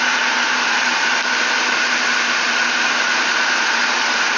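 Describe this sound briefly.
Food processor motor running steadily with a held whine while it mixes a dough of flour, butter and sparkling water.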